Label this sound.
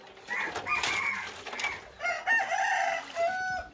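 rooster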